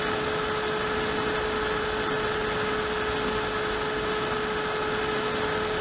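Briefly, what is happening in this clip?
Model aircraft's motor and propeller running at a steady throttle, a constant whine over air rush, heard through the onboard camera's microphone.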